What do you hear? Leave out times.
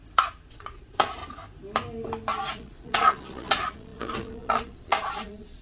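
A perforated metal spatula scraping and clinking against a metal pan in repeated, irregular strokes while stirring boiled chana dal in oil for dal fry.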